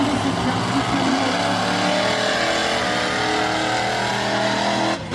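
Monster truck engines running loud, with the pitch climbing as a truck revs and accelerates across the dirt. The sound briefly drops out near the end.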